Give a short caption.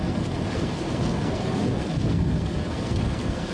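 Steady heavy rain.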